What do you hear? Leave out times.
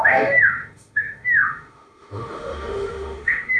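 Short whistled notes, each sliding slightly downward, mostly in quick pairs and repeated about a dozen times.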